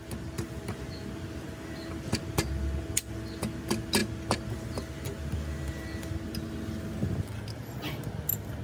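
Light metallic clicks and clinks as steel pushrods and tubes are handled and fitted into a small air-cooled engine's cylinder head. They sound over a steady background hum and low rumble, and the hum stops about three-quarters of the way through.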